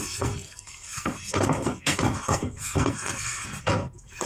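A utensil stirring thick, cooked rice-flour dough in a metal pot, with irregular knocks and scrapes against the pot's side.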